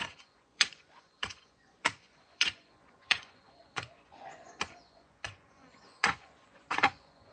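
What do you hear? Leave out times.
Long-handled hoe chopping into dry garden soil.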